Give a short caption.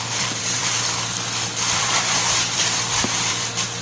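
Clear plastic crinkling and rustling as hands wrap and press it around a whole chicken in a glass baking dish, with a steady low hum underneath.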